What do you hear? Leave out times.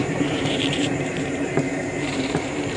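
Low, steady electrical hum of a running refrigerator, with a few faint clicks and taps.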